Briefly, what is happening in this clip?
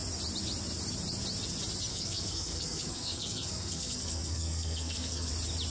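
Steady, high-pitched insect chorus that never lets up.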